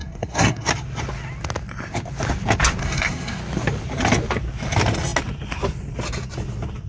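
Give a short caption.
Hard plastic dashboard trim of an older Honda CR-V clicking, knocking and rattling as the lower dash pocket, with its metal mounting bracket, is worked loose and pulled out, in many irregular sharp clicks.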